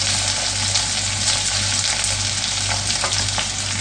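Sliced onions sizzling and crackling in hot oil in an iron kadai, being sautéed and stirred with a spatula.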